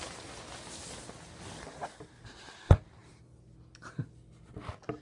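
Rustling handling noise for about two and a half seconds, then one sharp knock about three seconds in, followed by a few faint clicks.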